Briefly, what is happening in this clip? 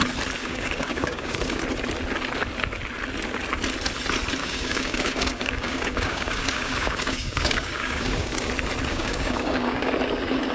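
Mountain bike riding down a loose, rocky trail: tyres rolling over gravel and rock, with the bike rattling. The noise runs steadily.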